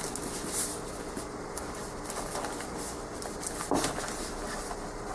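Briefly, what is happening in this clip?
Hands handling a cardboard deck box.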